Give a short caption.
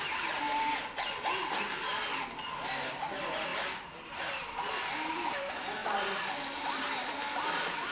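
Overlapping chatter of many onlookers' voices, no single voice clear, over a continuous whir that fits a small wheeled robot's electric drive motors.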